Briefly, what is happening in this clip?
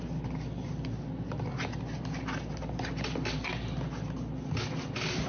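Speaker packaging being handled.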